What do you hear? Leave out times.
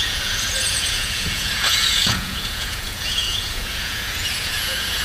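Radio-controlled model cars racing, heard faintly: high motor whines rising and falling as they lap.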